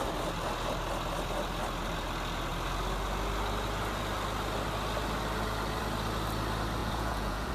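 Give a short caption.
1999 Sterling flatbed truck's diesel engine idling.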